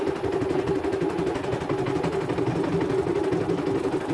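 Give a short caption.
CNY portable embroidery machine stitching out a design: rapid, steady needle clatter over a motor hum, with the hoop moving the fabric.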